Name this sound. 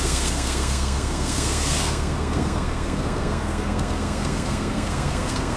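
truck engine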